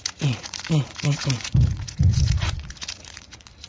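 Foil booster-pack wrapper of a Pokémon trading-card pack crinkling and tearing as it is pulled open and the cards are drawn out, with a few short hummed vocal sounds in the first second or so and two low bumps about halfway through.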